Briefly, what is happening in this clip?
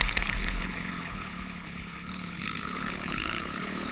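Motocross bike engine revving up and dropping back again and again through the gears, heard close up from the onboard camera.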